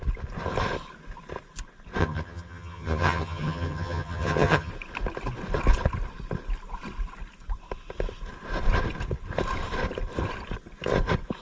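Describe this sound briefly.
Sea water slapping and sloshing against a small outrigger boat's hull in an irregular stream of knocks and rushes, with wind buffeting the microphone. A faint steady hum sits underneath.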